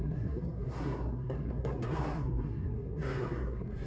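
A man breathing hard through a fast set of kettlebell snatches, with forceful exhales about once a second.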